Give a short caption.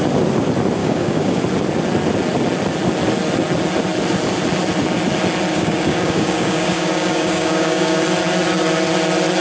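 DJI S1000 octocopter's eight motors and propellers droning steadily, heard close from the aircraft itself, with a high steady whine over a layered low hum.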